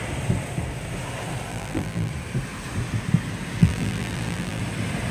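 Automatic car wash's cloth brushes and water spray scrubbing over the car, heard from inside the cabin as a steady low rumble with several dull thumps as the cloth strips slap against the glass.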